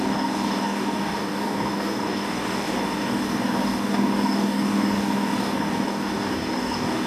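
Sailboat's engine running steadily under way: a constant drone that holds one pitch throughout, with a faint higher whine above it.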